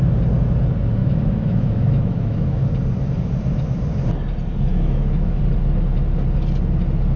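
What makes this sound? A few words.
truck engine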